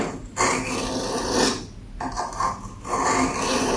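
Steel knife blade being stroked by hand across a sharpening whetstone: several rasping strokes, each about a second long, with short pauses between. It is the grain of the stone resisting the steel as metal is ground off to restore the edge.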